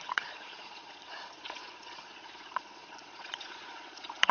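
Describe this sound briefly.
Sea water lapping and slapping against a camera held at the waterline.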